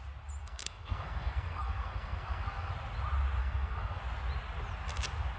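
Outdoor ambience with a steady low rumble, a few sharp clicks and several brief, very high bird chirps.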